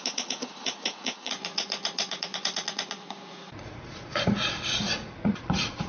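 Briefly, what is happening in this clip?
A chef's knife cutting an apple on a wooden cutting board. First come scattered slicing strokes with clicks of the blade on the board.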